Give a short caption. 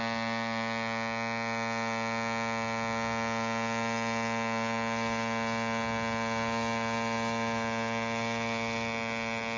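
Aurora K-650 6.5 cc single-cylinder two-stroke model diesel engine running steadily at an even speed, turning an 11 x 7 nylon propeller: a high, continuous buzz.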